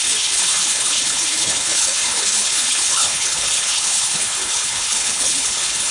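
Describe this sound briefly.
Steam locomotive releasing steam.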